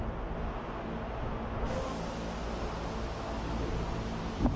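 Steady low rumble with a faint hum, joined about two seconds in by a steady hiss that runs for nearly three seconds and stops abruptly, with a single knock just before it ends.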